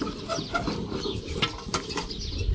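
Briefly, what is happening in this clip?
Short high bird chirps among scattered clicks and knocks, over a low rumble.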